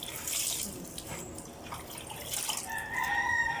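Water splashing and sloshing as clothes are hand-washed and wrung over a basin. Near the end a rooster crows, one long call that is the loudest sound.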